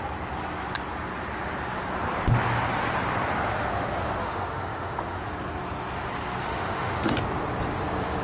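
A steady rushing noise that slowly swells, broken by three sharp clicks, the second with a low thud.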